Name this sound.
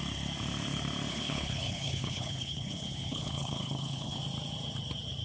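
insects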